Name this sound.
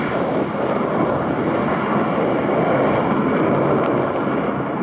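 jet aircraft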